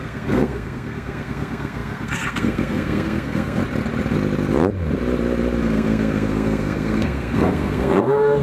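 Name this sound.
motorcycle engine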